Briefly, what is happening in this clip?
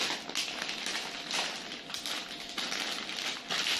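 Shiny gift wrap crinkling and rustling as it is pulled off a present and crumpled by hand. The rustle comes in uneven handfuls.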